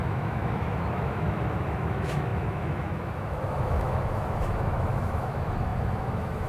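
Boeing 737-800's CFM56 jet engines running at low thrust as the airliner taxis on the runway: a steady rumble without rises or falls, with one brief faint click about two and a half seconds in.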